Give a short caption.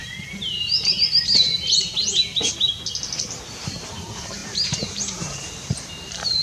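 Male blue-and-white flycatcher singing.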